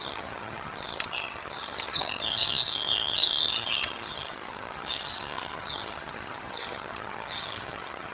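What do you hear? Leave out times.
Small songbirds chirping.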